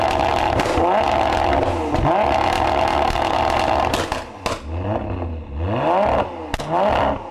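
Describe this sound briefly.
Nissan GT-R R35's twin-turbo V6 revving while stationary.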